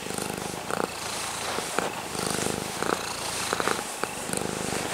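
Domestic cat purring faintly while being stroked, with a few short soft rubbing noises from the hand on its fur close to the microphone.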